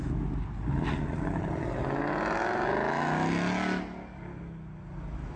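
Car engine accelerating hard, its revs climbing in pitch for about two seconds before dropping away suddenly, with engine noise around it.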